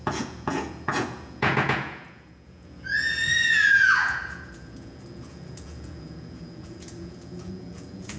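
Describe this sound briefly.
Back of a knife scraping the scales off a small mojarra on a wooden cutting board: a run of quick, irregular scrapes.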